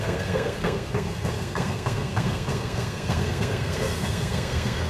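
Coal train hopper cars rolling past close by: a steady low rumble of steel wheels on rail, with irregular clicks and clanks as the wheels cross rail joints.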